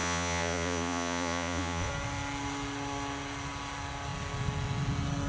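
Durafly Tundra RC plane's brushless electric motor and propeller running at high throttle, a steady whine with many overtones, as the plane takes off and climbs away.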